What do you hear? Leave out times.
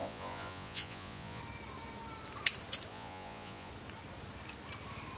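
A handful of sharp clicks.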